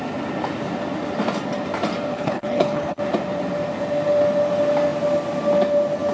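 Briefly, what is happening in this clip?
Pullman passenger coaches rolling past at speed, their wheels clicking over the rail joints.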